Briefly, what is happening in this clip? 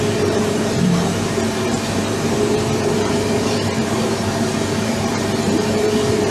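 CNC mill-turn machining centre running as it mills a swivel-mount joint under coolant spray, heard through the machine's closed enclosure: a steady machine hum with a faint whine that comes and goes.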